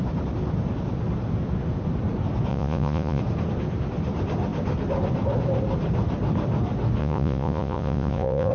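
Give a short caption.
Coloured pencil shading on sketchbook paper: faint, steady scratching of small repeated strokes.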